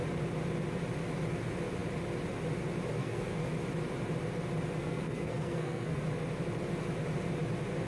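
Steady low drone of running machinery, even throughout with no breaks or changes.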